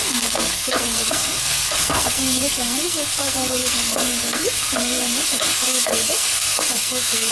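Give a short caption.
Sliced raw onions and green chillies sizzling in hot oil in a metal pan, stirred with a wooden spatula that scrapes and taps against the pan in frequent sharp knocks.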